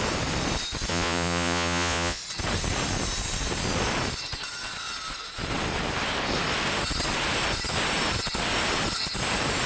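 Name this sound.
angle grinder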